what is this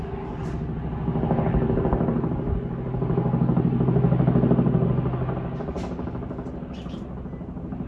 Soundscapes > Urban
Helicopter over Backyard
backyard, birds, field-recording, helicopter, summer